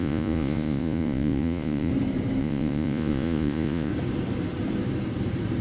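A steady low hum with no distinct events, the sound of machinery or electrical hum under a quiet room.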